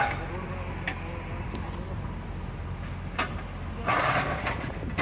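Backhoe loader's diesel engine running steadily, with several sharp knocks and a brief clatter about four seconds in as its bucket works among the broken rocks.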